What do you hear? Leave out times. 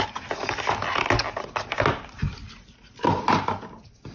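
Cardboard watch box and its packaging insert being handled: irregular rustling and scraping with a few sharp clicks and knocks.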